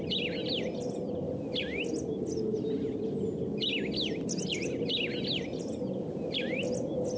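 Birds chirping in clusters of quick, falling chirps every second or two, over a steady low background hum.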